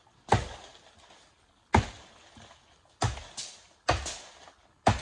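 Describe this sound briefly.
A bolo (machete) chopping into woody brush stems and vines while clearing undergrowth.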